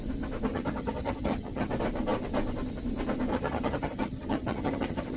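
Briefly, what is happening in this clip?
Handheld butane torch flame hissing steadily with a fluttering rush as it is passed over a wet acrylic paint pour, which is done to pop surface air bubbles.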